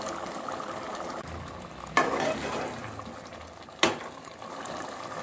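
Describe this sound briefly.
Thick curry bubbling at a boil in a metal pot, with a steel ladle stirring through it and knocking against the pot's side several times.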